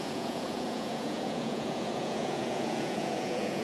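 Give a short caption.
Horses' hooves clip-clopping on a tarmac road as a mounted procession walks past, many overlapping hoofbeats.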